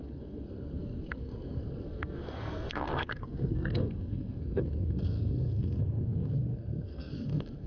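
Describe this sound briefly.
Moving water heard underwater below a waterfall: a steady muffled rumble, with three brief louder bursts spread through.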